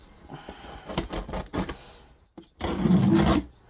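A cardboard shipping box being opened by hand, its packing tape and flaps scraping and rasping in irregular strokes, with a louder, denser scrape about three seconds in.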